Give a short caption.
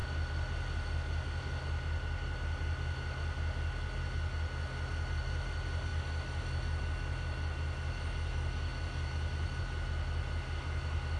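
EMD two-stroke diesel locomotives idling: a steady, unchanging low rumble with a thin steady whine above it.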